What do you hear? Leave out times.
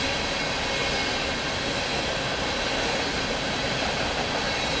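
Empty coal cars of a long freight train rolling steadily past: a continuous rumble and rattle of wheels on rail.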